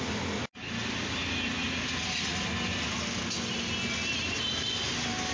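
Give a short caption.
Steady rumble of road traffic, with a few short, light clicks of kitchen utensils.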